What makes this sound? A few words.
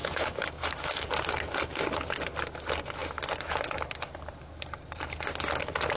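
plastic wrapper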